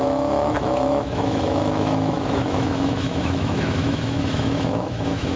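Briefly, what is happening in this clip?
Loud aftermarket exhausts of classic Japanese cars pulling away slowly one after another, among them a first-generation Mazda RX-7 with its rotary engine and a Datsun B110 Sunny coupe.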